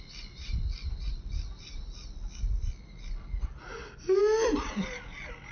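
A man's single loud, hoarse, cough-like vocal outburst about four seconds in, lasting under a second, its voice sliding down in pitch.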